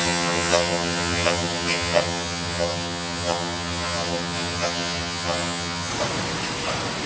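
ZYKM IV 900x2000 corrugated-board printing machine running in production: a steady mechanical noise with a faint steady hum and a sharp click repeating about every two-thirds of a second.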